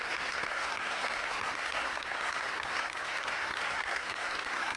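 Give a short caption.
Theatre audience applauding a curtain call: dense, steady clapping.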